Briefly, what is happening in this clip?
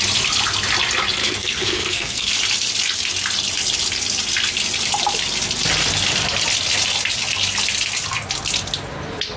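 Water running from a tap and splashing as plastic bird-cage feeder cups are rinsed.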